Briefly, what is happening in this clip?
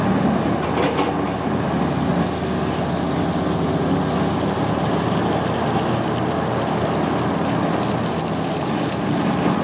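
Railway ballast tamping machine's diesel engine running steadily as the machine creeps along the track.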